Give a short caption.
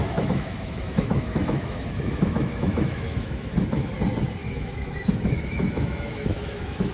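A JR Sobu Line local electric train moving along the platform and slowing, its wheels clicking rhythmically over the rail joints.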